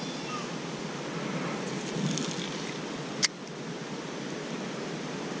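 Steady rushing outdoor noise, with a single sharp click about three seconds in.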